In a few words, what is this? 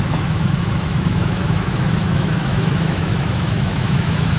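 background rumble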